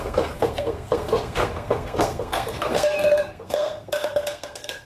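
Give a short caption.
Crow pecking and knocking at a plastic tray and toys on a wooden pallet.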